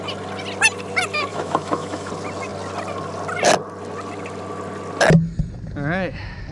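Mercury 60 hp outboard running at a steady low idle, with a sharp knock about three and a half seconds in and another about a second and a half later. A short voice follows.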